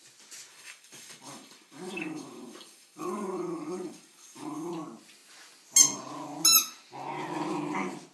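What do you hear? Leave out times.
Two dogs, a Rhodesian ridgeback puppy and a Jack Russell terrier, growling in play.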